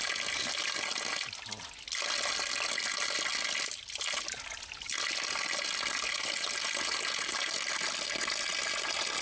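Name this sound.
spring water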